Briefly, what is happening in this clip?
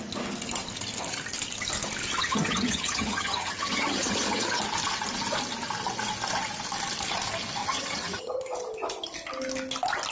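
Green juice of ground fresh herbs poured in a steady stream through a plastic mesh strainer into a pressure cooker.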